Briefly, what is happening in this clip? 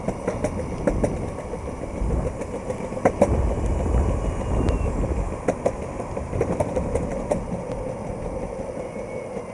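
Electric skateboard rolling along a city sidewalk: a steady rolling noise with scattered short clacks.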